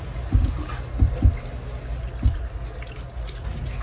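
Saucy cheesy spaghetti being pushed with a spoon out of a bowl and dropping into a glass baking dish: a few soft, wet thuds in the first half, over a low steady background.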